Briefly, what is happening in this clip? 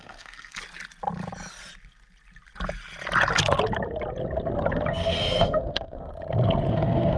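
Scuba diver's breathing heard underwater.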